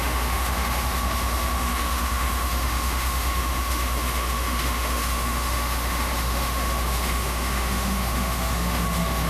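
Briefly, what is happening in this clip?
Steady low machine hum with a hiss of moving water, typical of pumps running, and a constant high whine on top.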